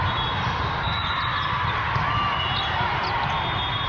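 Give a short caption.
Steady din of a large volleyball tournament hall: many voices chattering, with volleyballs being struck and scattered short high squeaks from shoes on the sport-court flooring.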